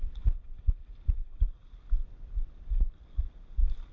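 Irregular low thumps and knocks, a few a second, from a head-mounted GoPro camera jolting in its housing as its wearer moves through shallow water.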